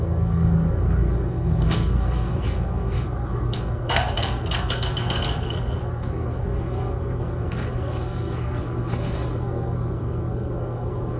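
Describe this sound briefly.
Steady low room hum.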